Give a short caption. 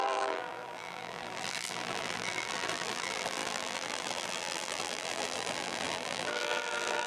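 A CSX freight train's multi-note air horn sounds three long blasts.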